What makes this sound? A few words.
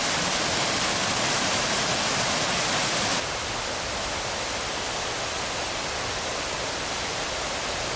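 river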